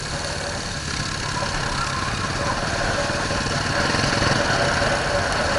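Off-road trail motorcycle engine running steadily while riding along a bumpy dirt forest track, mixed with a steady rumble of noise.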